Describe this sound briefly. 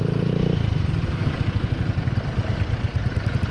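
Small motorcycle engine running steadily while riding, its note shifting a few times.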